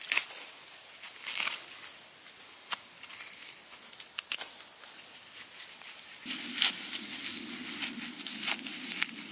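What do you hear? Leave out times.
Dry shredded bark and grass fibres being torn, twisted and crumpled by hand into a tinder bundle, crackling and rustling.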